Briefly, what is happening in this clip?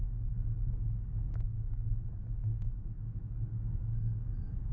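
Steady low rumble of a car's road and engine noise heard inside the cabin at freeway speed, tyres running on a wet road.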